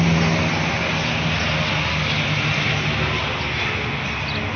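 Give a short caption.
Steady road-traffic noise.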